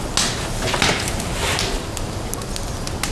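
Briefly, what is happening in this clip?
Ram's head and fleece being handled.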